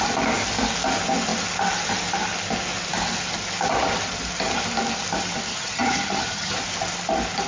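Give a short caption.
Sauce of sautéed ginger, garlic, green chillies and curry leaves sizzling in hot oil in a nonstick kadai while a wooden spatula stirs it.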